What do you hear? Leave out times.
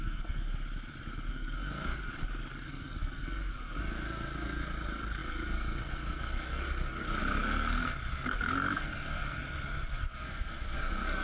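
KTM enduro motorcycle engine running under constantly changing throttle, rising and falling as the bike is ridden over a rough dirt trail.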